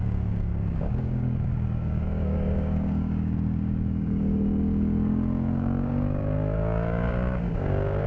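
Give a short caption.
Yamaha MT-07's parallel-twin engine through an Akrapovic 2-in-1 carbon exhaust with the baffle removed, heard from the rider's seat while riding.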